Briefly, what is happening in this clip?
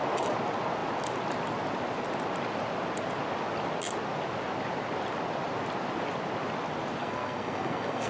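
Steady rush of a shallow creek flowing over stones.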